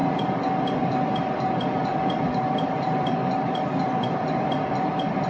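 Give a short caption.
Steady running hum heard inside a commuter electric train crawling at very low speed.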